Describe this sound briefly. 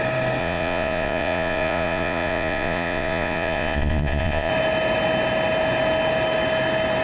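Electric heat gun running steadily.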